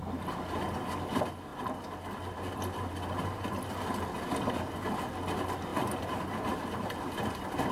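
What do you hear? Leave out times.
Front-loading washing machine (Midea HealthGuard Smart 13 kg) drum tumbling a load of clothes in rinse water: sloshing and splashing with soft knocks.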